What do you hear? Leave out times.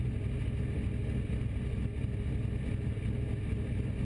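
Bomber-class dirt track race car's engine idling steadily, heard from inside the cockpit, with no revving.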